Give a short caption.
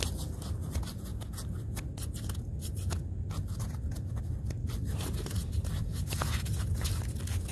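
Steady low rumble of wind on the microphone, with scattered small clicks and rustles of handling throughout.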